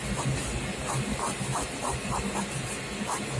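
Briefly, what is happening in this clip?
Pen drawing on paper.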